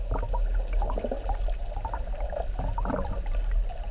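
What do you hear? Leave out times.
Muffled underwater sound from a submerged camera: a constant low rumble of moving water with many irregular short water sounds.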